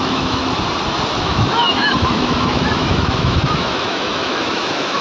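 A fast mountain river rushing over rocks, a steady hiss of white water, with a few faint high chirps about two seconds in.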